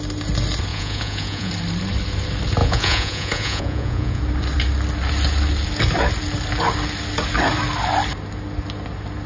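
Chopped onions and ham sizzling in hot oil in a stainless steel frying pan while a spatula stirs them, with scattered scrapes and knocks of the spatula on the pan. The sizzle cuts off suddenly near the end.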